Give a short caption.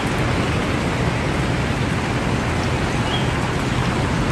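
Steady hiss of rain falling on the water's surface. After a short break, a hooked golden snapper (fingermark) thrashes at the surface, throwing irregular splashes.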